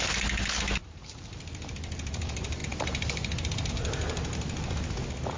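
Mountain bike's rear freehub ratchet clicking rapidly as the bike coasts past, cutting off about half a second in. After that only a faint low rumble and a couple of soft clicks.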